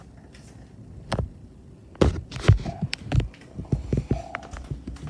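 Irregular soft thumps and knocks from movement in a small tiled room, the busiest stretch about one and a half to three seconds in, with two faint short squeaks about two and a half and four seconds in.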